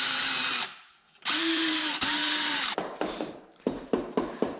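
Power drill run in three short bursts, its motor pitch rising as each burst starts and falling as it stops, then light clicks and taps of tools on the engine.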